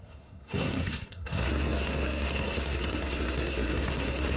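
Echo GT260 two-stroke brushcutter engine starting: a short burst about three-quarters of a second in, then it catches about one and a half seconds in and runs steadily and solidly.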